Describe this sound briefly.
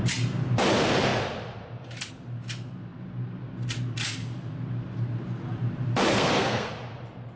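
Three gunshots echo in an indoor shooting range, each a sharp loud report with a long reverberant tail.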